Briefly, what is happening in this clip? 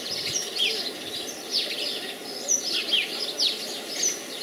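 A brood of ducklings peeping without a break.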